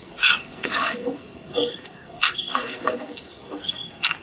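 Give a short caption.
A slotted spoon stirring and scooping peanuts out of hot frying oil in a non-stick kadhai: irregular scrapes, knocks and clinks of the spoon and nuts against the pan, over a light sizzle of the oil.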